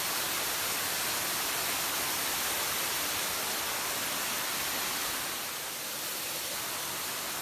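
Steady rush of water, an even hiss that dips a little about five and a half seconds in.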